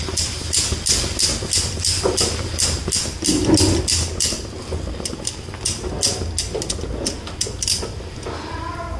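A silicone spatula stirring a runny mix of makhana powder and jaggery water in a nonstick kadhai, its strokes knocking the pan in quick short clicks about three times a second. Halfway through the clicks thin out, and they die away near the end.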